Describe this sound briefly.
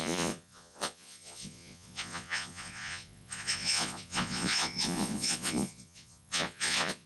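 Steel chainsaw chain being taken off the guide bar, its loose links clinking and rattling in three bursts of metallic jingling.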